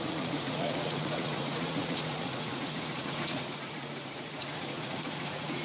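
An engine running steadily, with a constant hum.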